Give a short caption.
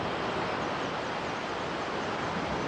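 Gentle surf on a sandy beach.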